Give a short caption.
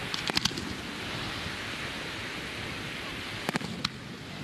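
Distant aerial firework shells bursting.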